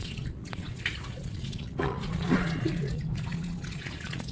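Pond water splashing and trickling, with a few short splashes.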